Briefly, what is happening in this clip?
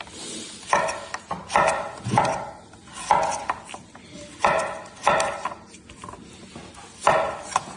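A large kitchen knife cutting carrots on a wooden cutting board.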